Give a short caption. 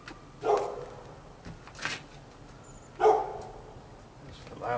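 A dog barking.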